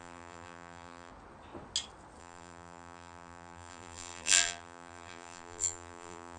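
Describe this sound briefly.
Sharp metallic clinks of a steel ring spanner on a small brass drain tap being screwed into a V8 engine block: four separate clinks.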